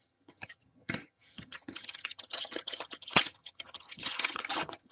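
Foil trading card pack wrapper being torn open and crinkled: a few light clicks, then from about a second and a half in a dense crackle, with one sharp crack in the middle.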